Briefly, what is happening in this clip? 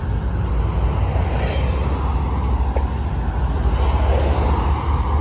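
Union Pacific diesel freight locomotives and a double-stack container train rolling past close by: a steady, loud rumble of engines and wheels on rail, with a few brief swells in the higher sound.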